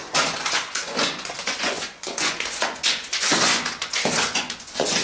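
Footsteps crunching and scuffing on grit and debris over a concrete floor in a small concrete room, an irregular run of short scrapes and crunches.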